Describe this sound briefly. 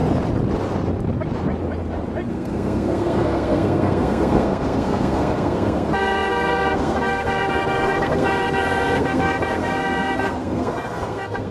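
A vehicle horn honking in long, steady blasts with short breaks between them, over the noise of the vehicle driving across rough ground.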